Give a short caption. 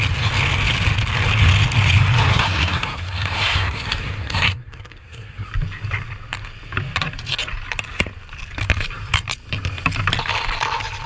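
Stiff pampas grass blades scraping and rustling against a helmet-mounted camera in irregular loud surges, with a low rumble underneath, as a dirt bike is pushed through the dense clumps.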